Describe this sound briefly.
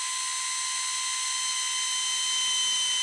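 A 2 HP router mounted as the spindle of a CNC machine, running with a steady high whine while its cutter surfaces the wooden spoilboard table.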